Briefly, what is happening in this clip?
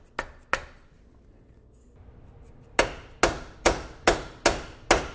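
Hammer striking a seal driver, tapping a new pinion seal into the Ford 8.8 rear differential. Three light taps come first.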